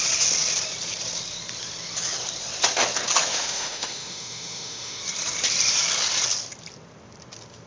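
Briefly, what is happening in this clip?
Electric radio-controlled truck driving through snow.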